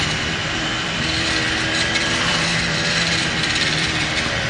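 A long ramrod sliding and scraping inside a PVC potato-cannon barrel, loading a duct-tape-wrapped Play-Doh projectile.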